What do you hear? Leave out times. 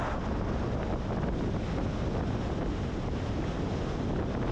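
Steady road and wind noise from a moving car, a constant low rumble with wind buffeting the microphone.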